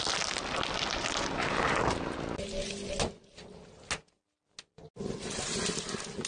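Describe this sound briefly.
A car tyre rolling over and crushing small objects, such as plastic spiky balls, carrot sticks and toothpaste tubes, in a run of short clips.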